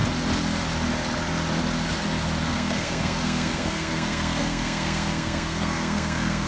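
Boat's engine running steadily under way, a constant low drone, with the rush of water and wind over it.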